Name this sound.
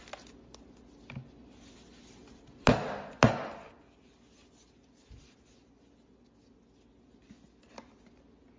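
packaging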